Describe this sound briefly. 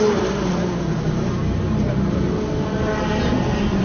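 A motor vehicle engine running steadily, with people's voices talking over it.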